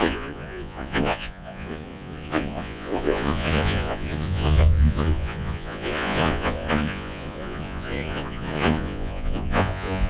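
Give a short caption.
Water slapping and sloshing against the hull of a drifting fishing boat.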